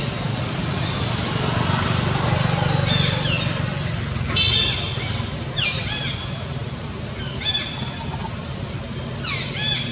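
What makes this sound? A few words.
ambience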